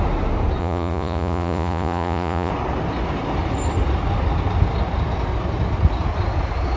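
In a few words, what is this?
bus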